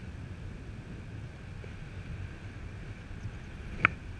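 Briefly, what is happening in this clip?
Wind rushing over a microphone on a paraglider in flight, a steady low buffeting rumble.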